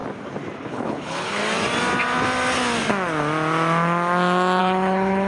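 Citroën Saxo rally car's four-cylinder engine revving hard as it approaches, its note falling sharply about halfway through as the car passes close and turns, then holding a steady, slowly rising note as it accelerates away.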